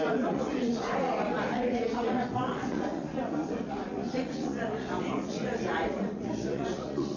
friesenstube, frohnhauser str. 387, 45144 essen